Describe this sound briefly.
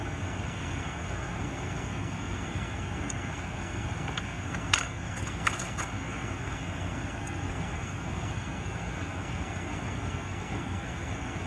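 Scattered sharp taps and clinks of eggshells, a plastic egg separator and a fork against ceramic bowls as egg yolks are separated, in small clusters, over a steady background hum.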